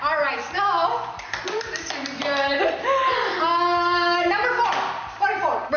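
Hand clapping among excited voices and laughter, the claps mostly in the first two seconds; a little past the middle a voice holds one long note for about a second.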